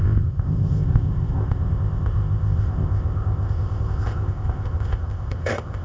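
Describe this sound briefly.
Car engine running at a steady idle.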